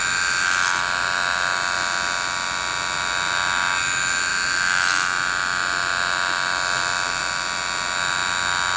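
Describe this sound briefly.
Electric skin spatula (ultrasonic skin scrubber) running with a faint, steady high-pitched buzz as its metal blade is worked along the side of the nose.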